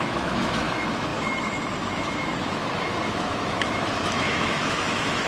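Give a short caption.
Steady background hum of distant traffic or machinery, with a few faint clicks as a crow pecks food from a ceramic plate.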